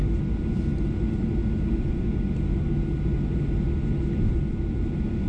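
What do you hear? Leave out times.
Boeing 737-800's CFM56-7B jet engines at taxi power, heard from inside the cabin: a steady drone over a low rumble, with a faint high whine.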